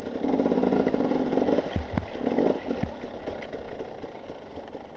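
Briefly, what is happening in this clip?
Husqvarna TE 300 two-stroke enduro motorcycle engine revved in about five short bursts, dropping back to a low run between them, as the bike is worked up a rocky climb. Sharp knocks and clatter from the bike striking rocks come in between the bursts.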